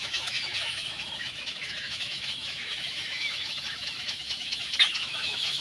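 Outdoor background ambience: a steady high chirring over a low hum, with faint scattered chirps and one sharp click about five seconds in.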